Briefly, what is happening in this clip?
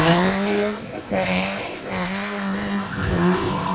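A drift car's engine revving hard.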